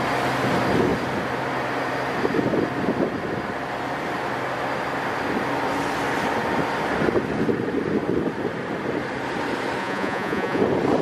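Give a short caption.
Wind buffeting the microphone on a ferry's open deck, over the steady drone of the ship's engines.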